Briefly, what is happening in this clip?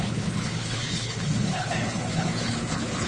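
Power soccer play on a gym floor.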